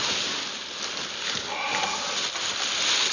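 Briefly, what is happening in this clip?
Clear plastic wrapping crinkling and rustling as a wrapped wheel is handled and lifted out of a cardboard box.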